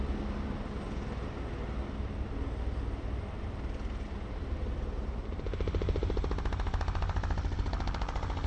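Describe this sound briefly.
Helicopters hovering low over the pad, rotor and engine running steadily.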